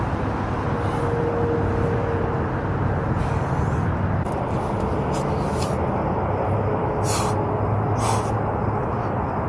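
Steady low outdoor background rumble, like distant traffic, with a few short hissing sounds in the second half.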